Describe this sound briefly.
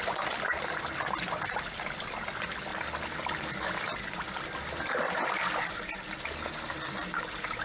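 Water trickling and splashing in a koi pond as a crowd of koi churn the surface.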